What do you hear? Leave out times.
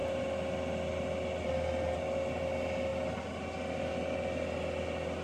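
John Deere 317 skid steer loader's diesel engine running steadily while the machine works its bucket and drives across gravel.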